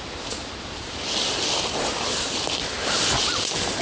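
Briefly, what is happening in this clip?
Footsteps pushing through tall grass and brush, with leaves and stems brushing and crackling against the walker.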